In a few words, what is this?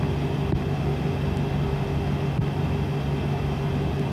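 hum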